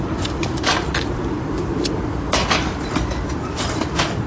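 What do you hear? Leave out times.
Fire crackling: scattered sharp pops at irregular intervals, some louder than others, over a faint low hum.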